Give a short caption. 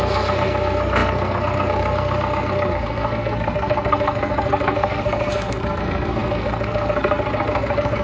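Datsun forklift's engine idling steadily.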